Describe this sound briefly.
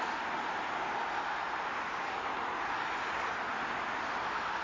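Jet noise from a Boeing 767-300ER's two General Electric CF6-80 turbofans at takeoff thrust as the airliner climbs away: a steady, even rush of noise with a low rumble beneath.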